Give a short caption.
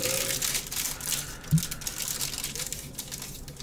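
Small handling noises at a table: light crinkling and scattered clicks.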